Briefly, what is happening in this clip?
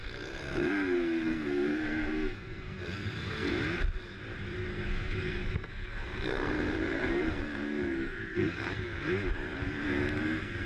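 Motocross bike engine heard from an onboard camera, revving up and dropping back again and again as the rider accelerates and shifts around the track.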